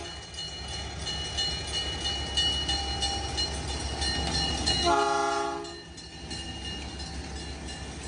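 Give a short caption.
Diesel locomotive sounding its air horn in a long, long, short, long pattern, the grade-crossing signal, over the steady low rumble of its engine.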